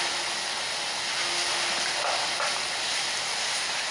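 Steady low background hiss with a faint hum. Two brief soft sounds come a little after two seconds in.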